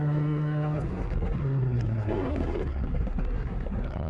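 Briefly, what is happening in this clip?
Car driving, heard from inside the cabin through a dashcam.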